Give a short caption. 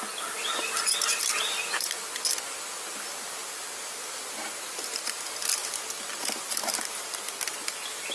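Honey bees humming around an open Langstroth hive, with the clicks, scrapes and squeaks of a hive tool prying the wooden frames loose. The work comes in two busy stretches.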